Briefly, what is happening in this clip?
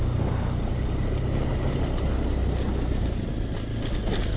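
BMW R1200GS's air/oil-cooled boxer twin running under way on a rough dirt track.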